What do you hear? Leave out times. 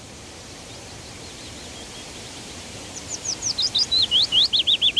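A songbird sings one fast run of about twenty short whistled notes.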